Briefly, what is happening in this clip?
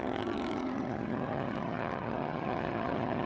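Race trucks' engines running hard as a field laps an oval.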